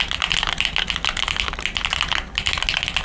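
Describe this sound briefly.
Fast, continuous typing on a succession of keyboards with lubed switches.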